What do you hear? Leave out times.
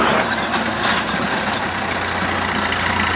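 Tractor engines running.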